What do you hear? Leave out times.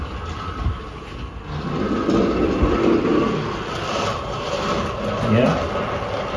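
Battery-powered motorized Thomas toy engine running by itself around plastic track: a steady high-pitched motor whine with the rattle of its wheels on the plastic rails.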